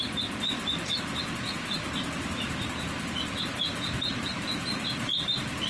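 Domestic chicken chick peeping, a steady run of short high peeps several times a second, loudest about five seconds in.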